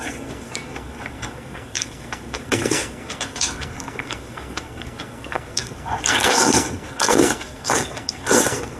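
Eating noises: small spoon clicks against a stone bowl and chewing, then several loud slurps from about five and a half to eight and a half seconds in as seaweed soup (miyeok-guk) is sucked from a spoon.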